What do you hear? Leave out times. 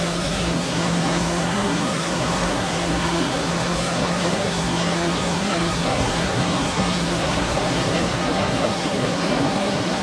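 Pressure washer running steadily, its motor giving a constant even hum under the dense hiss of the high-pressure water jet striking a mower's engine and deck.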